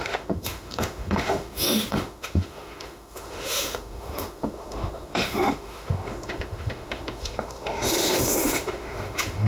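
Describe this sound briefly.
A person eating army stew: a metal spoon and fork clink and scrape against a bowl and a plastic container, with chewing in between.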